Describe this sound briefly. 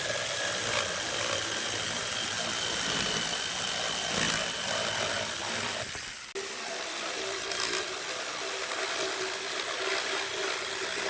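A pneumatic nail gun fires over a dozen quick, sharp shots into pine.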